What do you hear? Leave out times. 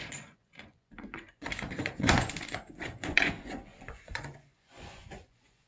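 Off-camera rummaging: objects knocked, shifted and clattered about in irregular bursts with short pauses, as someone searches for a tool.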